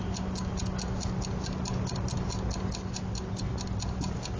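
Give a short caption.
Wind-up kitchen timer ticking in a quick, even rhythm.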